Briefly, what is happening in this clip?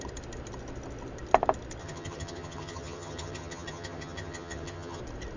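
Whisk beating a mustard vinaigrette in a bowl: a rapid run of fine clicks of the wires against the bowl.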